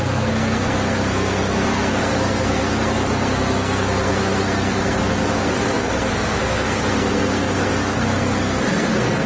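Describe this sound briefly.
The THOR show truck's multiple supercharged engines idling steadily.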